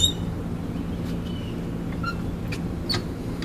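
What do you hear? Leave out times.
Steel lug nuts being loosened and spun off a car's front wheel studs with a lug wrench, giving scattered light metallic clicks and clinks.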